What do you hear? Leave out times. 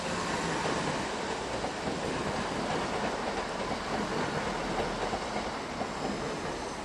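A TransPennine Express Class 802 train rolls slowly past.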